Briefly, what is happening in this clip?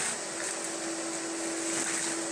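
A few light knocks and rustles from a kitten playing beside a plastic ball-track toy on carpet.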